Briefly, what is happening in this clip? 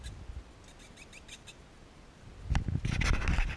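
Very young Belgian Tervuren puppies squeaking.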